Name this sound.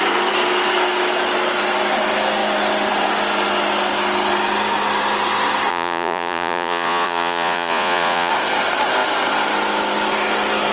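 bus engine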